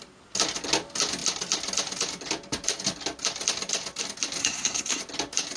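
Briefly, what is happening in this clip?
1949 Remington portable manual typewriter being typed on.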